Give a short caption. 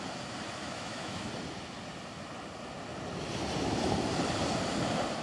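Small sea waves breaking on a sandy beach and washing around rocks.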